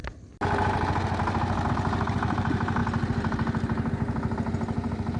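A small engine running close by with a steady, rapid pulsing chug. It starts suddenly about half a second in.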